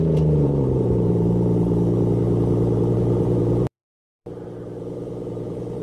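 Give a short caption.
BMW M135i exhaust.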